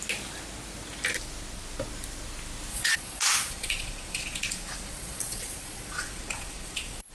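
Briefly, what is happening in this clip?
Raw eggshells cracking and shell halves clicking as eggs are broken open and separated: a scatter of sharp cracks and clicks with quiet between them.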